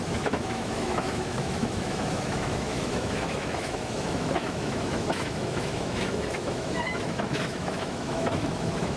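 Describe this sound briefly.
A train rolling by on the rails: a steady rumble of wheels on track with scattered clicks and clatter.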